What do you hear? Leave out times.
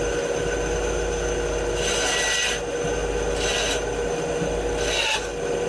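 Benchtop band saw running with a steady hum as its blade cuts a thin piece of wood.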